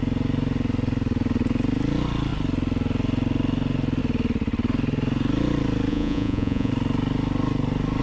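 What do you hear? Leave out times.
Beta 500 dirt bike's single-cylinder four-stroke engine running continuously while riding, its pitch rising and falling with the throttle.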